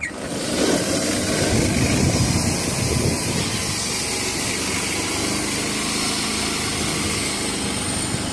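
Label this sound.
sawmill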